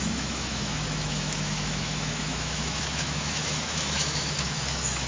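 Forest ambience: a steady high whine with a few brief high chirps, near the start and again around three and a half to four and a half seconds in, and scattered faint ticks, over a low steady hum.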